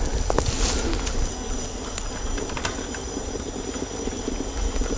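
Outdoor forest ambience dominated by wind rumbling on the camera's microphone, with a faint steady high-pitched whine and a few light clicks.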